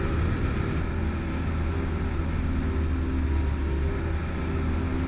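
Outboard motor of a small aluminium dinghy running steadily under way, a low even drone with a few steady pitched tones over it, and water rushing along the hull.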